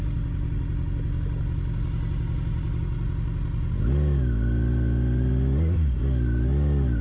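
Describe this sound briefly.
Kawasaki Ninja 1000's inline-four engine pulling at low revs.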